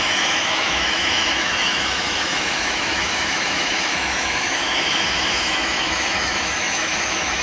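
Express hot air gun Cat. No. 4600 running steadily, its fan blowing a constant airy rush.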